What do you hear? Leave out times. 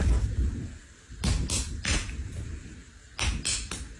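Two hairless Sphynx cats play-fighting on a couch.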